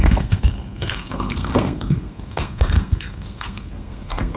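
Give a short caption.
Dry, brittle glam soap being cut, crunching and crackling in a steady run of irregular sharp clicks.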